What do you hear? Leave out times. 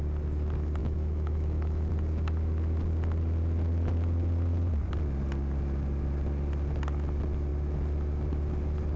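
Motorcycle engine on the move, pulling up through the gears.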